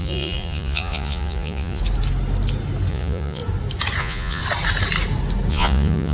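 Steel spoon scraping solid ghee out of a steel jar and knocking dollops into an empty steel kadhai: irregular light clicks and scrapes of metal on metal, busier in the second half, over a low steady hum.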